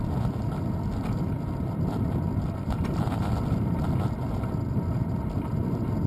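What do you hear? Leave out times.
Steady rumble of a bicycle rolling over asphalt, carried through the handlebars into a handlebar-mounted GoPro Hero 2, mixed with wind noise on the camera's microphone.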